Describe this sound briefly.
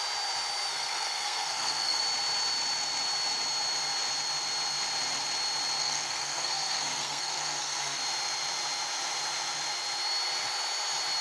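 Vertical metal-cutting band saw running steadily with a high whine while a bent metal tube is fed into the blade.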